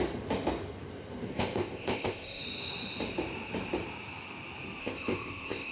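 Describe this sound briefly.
JR West 323 series electric train pulling into the station and slowing: wheels clack over rail joints, the clacks growing further apart as it slows.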